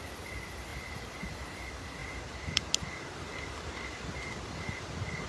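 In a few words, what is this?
insect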